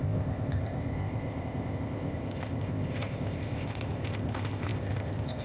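A steady low hum, with a handful of small crinkles and clicks about halfway through as a hand pulls apart fried chicken in an aluminium foil tray lined with paper.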